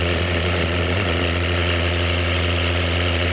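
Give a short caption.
A Flattop Ninja paramotor's engine running at a steady speed, a constant low drone over a hiss of rushing air.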